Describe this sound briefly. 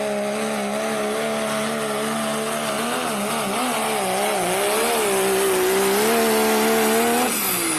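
Turbocharged diesel pickup truck engine at full throttle on a pull.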